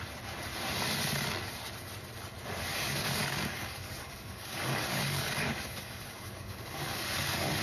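A soap-soaked sponge squeezed over and over by gloved hands in thick suds: wet squelching and crackling foam that swells with each squeeze, every second or two.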